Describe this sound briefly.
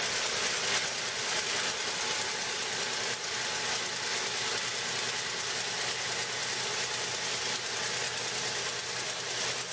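Stripe Hog line-removal truck working steadily: a constant engine-and-pump drone under a loud, even hiss from its rotating high-pressure water-blasting head and vacuum recovery hoses as it strips painted lane markings from asphalt.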